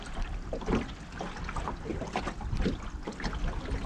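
Water lapping against the hull of a small aluminium boat, over a steady low rumble, with a few faint scattered clicks and knocks.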